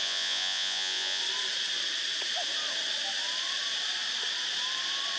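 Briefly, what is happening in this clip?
Steady high-pitched drone of forest insects. Several faint short whistle-like calls rise and fall over it.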